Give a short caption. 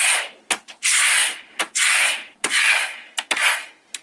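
Small magnetic balls clicking and rubbing against one another as strips of them are laid and pressed against a grid of the balls on a table. Irregular short scratchy rattles.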